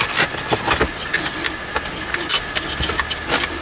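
Small clicks and taps of an LCD panel's metal frame and backlight parts being handled while a replacement backlight tube is fitted, a handful of sharp clicks at irregular intervals.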